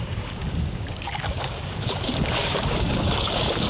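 Wind buffeting the microphone in a steady low rumble, over choppy sea water lapping and splashing, with irregular splashes most of the way through.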